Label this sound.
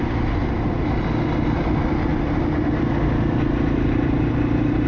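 motorcycle engine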